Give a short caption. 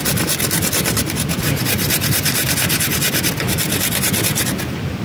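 A garlic clove rubbed back and forth on a small handheld metal grater.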